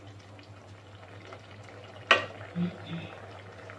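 A plastic spoon stirs and scrapes a wet, bubbling mix of grated bottle gourd, milk and sugar in a nonstick pan, over a steady low hum. A sharp knock comes about two seconds in.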